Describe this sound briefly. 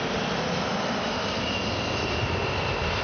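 Boeing E-6B Mercury's four CFM56 turbofan engines on final approach.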